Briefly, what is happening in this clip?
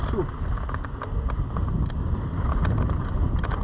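Wind buffeting a helmet-mounted camera while a mountain bike is ridden along a dirt trail, its tyres rumbling and rattling over the bumps.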